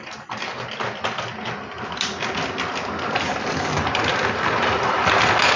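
Playmobil battery-powered RC train running on plastic track: a steady motor whir with rapid, irregular clicking of the wheels over the rail joints. It grows louder as the train nears and is loudest about five and a half seconds in, as it passes close by.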